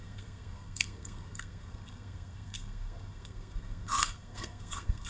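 A small crunchy fried snack being bitten and chewed: a few scattered crisp cracks, the loudest about four seconds in, over a low steady hum.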